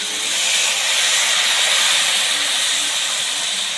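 Wet ground-spice masala paste sizzling as it hits hot oil and fried onions in a kadai, a dense steady hiss that eases off a little near the end.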